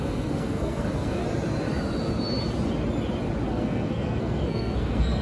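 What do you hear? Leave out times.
JR East E233-1000 series electric commuter train starting to pull away from the platform: a steady rumble of motors and wheels, with a faint rising electric whine as it picks up speed.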